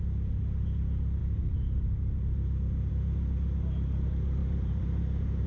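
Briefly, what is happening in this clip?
Light aerobatic aircraft's piston engine idling on the ground with a steady low drone.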